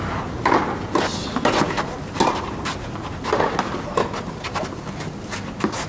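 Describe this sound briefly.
Tennis ball being struck by rackets and bouncing on the court during a rally.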